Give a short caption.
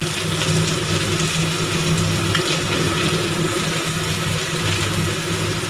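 Freshly added sliced onions sizzling in hot oil in a pot: a steady frying hiss as they begin to cook.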